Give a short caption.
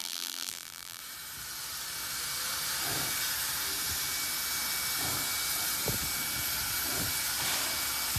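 Steam locomotive 5917, a NSW 59-class 2-8-2, hissing as it pulls away, blowing steam from its open cylinder drain cocks.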